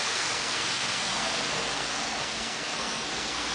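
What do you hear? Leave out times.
Steady rushing hiss of indoor room ambience, with faint distant voices now and then.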